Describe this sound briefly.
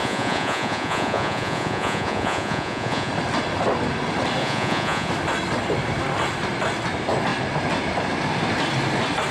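Passenger coaches of an express train rolling steadily past at speed: a continuous rumble, and wheels clattering rapidly over the rail joints.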